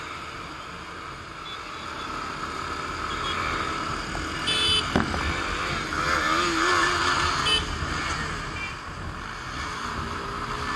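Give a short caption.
Motorcycle riding at road speed, its engine running under steady wind and road noise on the helmet camera, rising and falling with the throttle.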